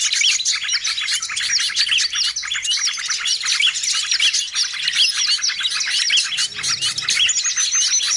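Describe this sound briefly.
Dense, unbroken chorus of many small songbirds chirping and twittering rapidly over one another, high-pitched: a combined bird-lure recording of noisy small birds, used to call wild birds in.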